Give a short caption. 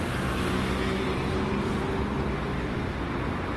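Urban traffic rumble from passing vehicles.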